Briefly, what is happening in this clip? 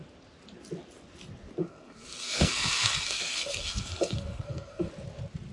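Wet mud and water being worked by hand: squelching and sloshing.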